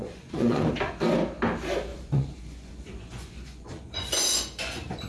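Wooden cabinet door and its hardware being handled: a few short knocks and rubs of wood, then a louder scraping squeak with a falling pitch near the end.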